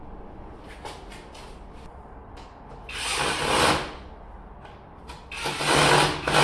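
Cordless drill-driver run in two short bursts of about a second each, with light clicks and knocks of tool handling before them.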